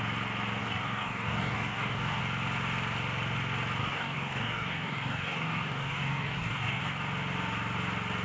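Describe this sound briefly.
Walk-behind concrete power trowel's small petrol engine running steadily under load as the trowel is worked across a wet concrete slab.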